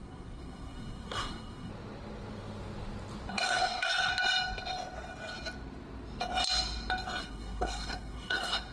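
A metal fork scraping and tapping against a frying pan while food is scooped out of it into a muffin tin. It is a run of metallic clinks with the pan ringing, starting a few seconds in and coming back in clusters.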